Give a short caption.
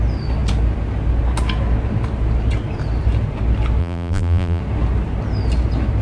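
A person chewing a mouthful of rice and fish with wet lip smacks and scattered sharp mouth clicks, over a low steady hum.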